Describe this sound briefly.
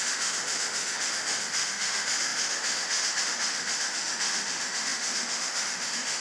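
Model steam locomotive's sound decoder (ESU LokSound) playing steady, quick, even exhaust chuffs with hiss as the locomotive runs.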